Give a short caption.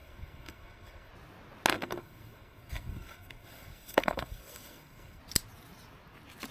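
Bourbon poured from a glass bottle into a collapsible camp mug, with small drips and clinks.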